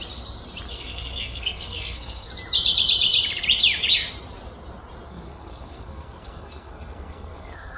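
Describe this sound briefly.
Outdoor ambience with a steady low hum, broken by bursts of rapid high-pitched chirping calls and short falling notes.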